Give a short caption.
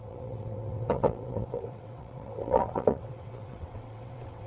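Scattered metallic clicks and taps from a hand tool worked on the water-line fitting at the back of a commercial coffee maker, over a steady low hum.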